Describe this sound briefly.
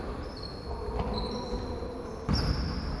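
Basketball game sounds on a wooden court: sneakers squeaking repeatedly on the parquet floor and the ball thudding a few times, with the hall's echo behind them.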